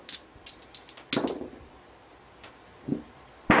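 A pair of dice clicking lightly in the hand, then thrown with a short clatter across a felt craps table, followed near the end by a single sharp knock as the plastic on/off puck is set down on the layout.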